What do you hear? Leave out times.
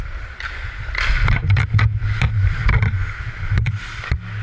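Ice hockey skates scraping and carving on rink ice, with many sharp clacks of sticks and puck, and low rumble from wind buffeting a helmet-mounted camera's microphone that swells with the skating.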